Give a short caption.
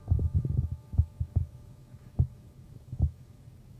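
A concert band's last faint held notes over soft, irregular low thuds.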